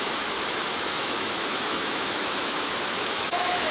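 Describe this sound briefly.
Steady rush of floodwater: a swollen, muddy river running fast and churning, with water spilling over a weir.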